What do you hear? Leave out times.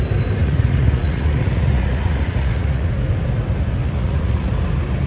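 Steady city road traffic noise, mostly a continuous low rumble.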